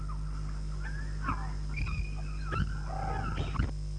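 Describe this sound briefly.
High, wavering animal-like whines and yelps with a few sharp clicks, over a steady low electrical hum.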